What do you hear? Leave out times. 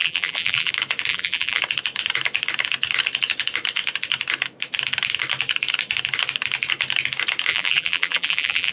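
Fast, continuous typing on a mechanical keyboard with lubed Cherry MX2A Brown tactile switches in a gasket-mounted, foamless aluminium-plate ORI CLS-3//88: a dense stream of keystroke clacks.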